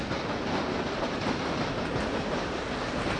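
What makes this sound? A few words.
freight train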